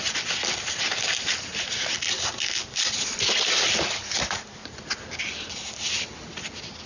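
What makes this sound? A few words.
paper tearing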